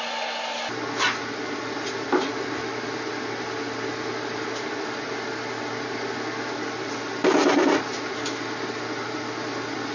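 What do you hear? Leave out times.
Steady hum of shop background noise with scattered light taps and knocks from a melamine jig being handled, set down and pressed onto a wooden tabletop.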